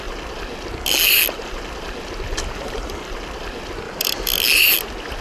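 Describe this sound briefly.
The Madison River rushing steadily over a shallow gravel riffle.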